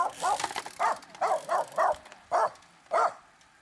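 A dog barking repeatedly in a quick run of about ten barks that slows and stops a little after three seconds in.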